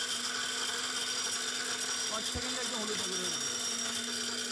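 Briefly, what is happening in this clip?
Stainless-steel high-speed swing-type dry grinder, a 3000 W electric powder grinder, running steadily under load as it grinds whole turmeric to powder. It makes a loud, even whine that holds one pitch over a constant hiss.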